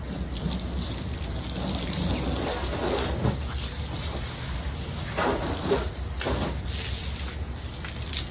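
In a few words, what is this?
garden hose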